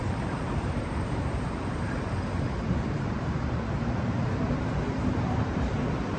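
Steady road traffic noise from cars passing on a multi-lane city street, an even low rumble of engines and tyres.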